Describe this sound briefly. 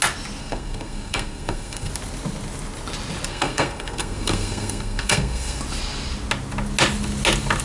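A small screwdriver working the screws out of a laptop's plastic underside panel: scattered, irregular sharp clicks and taps.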